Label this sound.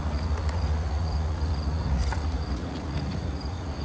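insects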